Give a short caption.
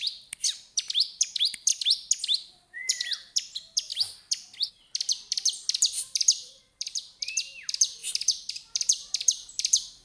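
Bar-winged prinia (ciblek) singing persistently.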